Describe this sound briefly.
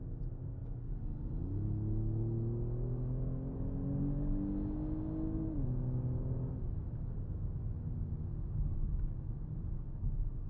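Car engine heard from inside the cabin, accelerating hard.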